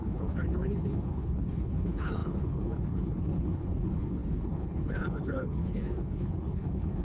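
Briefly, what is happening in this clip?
Steady road and engine noise inside a moving car's cabin, a low, even rumble.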